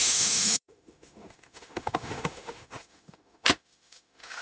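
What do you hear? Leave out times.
Scissors snipping open a plastic bacon package.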